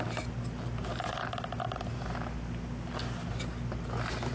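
Clear hard-plastic clamshell tray holding a CPU cooler being handled and turned in the hands: a click at the start, a short burst of rapid crackling clicks about a second in, then a few scattered clicks.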